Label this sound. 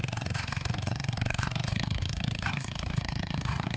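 generator engine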